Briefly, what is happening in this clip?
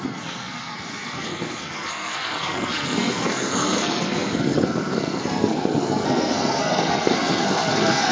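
Jet aircraft flying past at an airshow: a continuous rushing engine noise with a high whine that slides in pitch.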